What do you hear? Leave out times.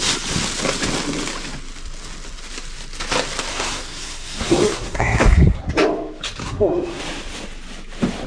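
Plastic grocery bags crinkling and rustling as they are lifted out of an insulated delivery bag, while a dog barks at intervals.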